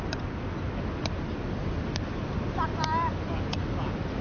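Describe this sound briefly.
Beach paddle-ball rally.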